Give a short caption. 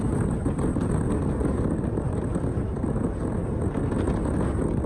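Steady wind rush on the microphone of a moving motorcycle at road speed, mixed with tyre and engine noise from the bike.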